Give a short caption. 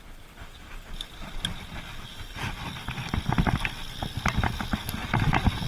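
Mountain bike riding fast down a rough dirt trail: a rumble of tyres on the ground with frequent sharp rattles and knocks from the bike.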